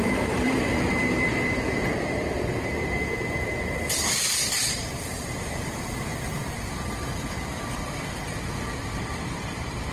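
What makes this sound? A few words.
train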